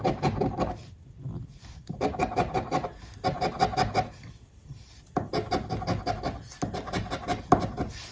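A coin scraping the coating off a paper scratch-off lottery ticket in rapid back-and-forth strokes, in several runs with short pauses between.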